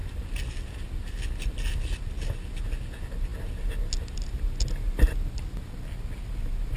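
Wind rumbling on an action camera's microphone, with scattered light rustles and clicks from the camera moving and one sharper knock about four and a half seconds in.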